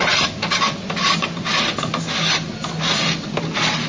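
Plastic rubbing and scraping in quick, irregular strokes as a hand twists and presses a small round plastic cap at the centre of a quartz wall clock's dial, over a steady low hum.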